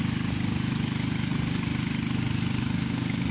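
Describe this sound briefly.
A boat engine running steadily at cruising speed, a constant drone with noise from the water and hull over it.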